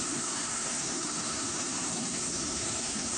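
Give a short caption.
Brazing torch flame burning with a steady hiss as it heats a copper refrigerant line to braze a leak shut.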